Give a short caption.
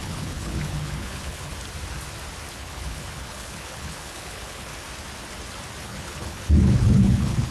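Thunderstorm.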